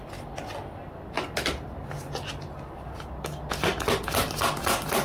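A deck of tarot cards being shuffled by hand: a few soft clicks among long quiet stretches, then about three and a half seconds in, a quick run of card slaps, about four a second.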